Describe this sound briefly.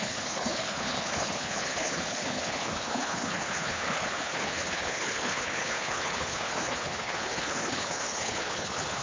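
Small waterfall pouring into a pool: a steady, even rush of falling water.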